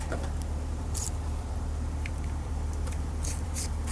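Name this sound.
ratchet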